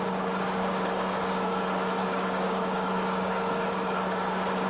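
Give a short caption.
Kubota ARN460 rice combine harvesting, its engine and threshing machinery running in a loud, steady drone heard from inside the cab.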